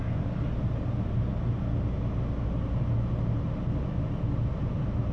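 Steady low rumble of an MBTA Red Line subway car heard from inside, running slowly along the track on its way to Braintree, held back by switching problems.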